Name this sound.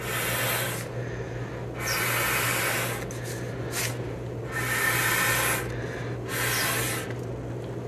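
air blower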